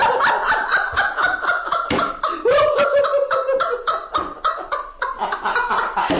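A woman and a man laughing loudly and helplessly in rapid repeated bursts, with a high rising whoop at the start and again near the end.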